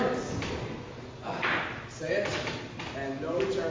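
Indistinct voices of actors speaking on a stage, echoing in a large hall, with a single sharp knock about one and a half seconds in.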